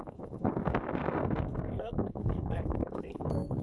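Strong wind buffeting the microphone in a steady rumble, with brief indistinct voices in the middle.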